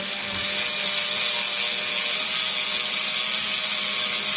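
A small electric motor, like a power tool's, switches on abruptly and runs steadily at one constant speed with a hum and a high hiss.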